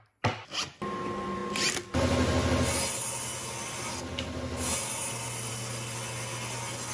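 A few short wooden knocks as boards are set down, then a table saw running and ripping a thin strip off a pine board, with a steady motor hum and the hiss of the blade cutting, louder from about two seconds in.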